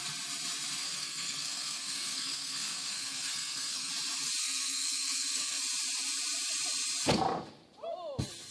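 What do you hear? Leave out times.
Compressed air hissing steadily from an air hose at a trailer tire.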